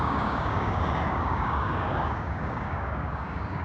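Road traffic on a main road: cars passing, a steady rush of tyre and engine noise that eases a little after about two seconds.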